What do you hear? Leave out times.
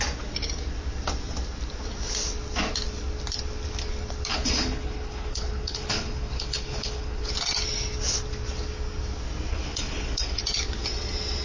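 Kitchen utensils and dishes being handled: scattered short clicks and clinks at irregular intervals over a steady hum.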